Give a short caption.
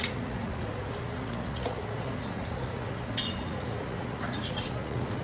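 A handful of light, sharp clinks and taps of a utensil against a stainless steel mixing bowl as salad vegetables are tossed and handled, over a steady low hum.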